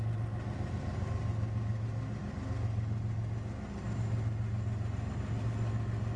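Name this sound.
freight train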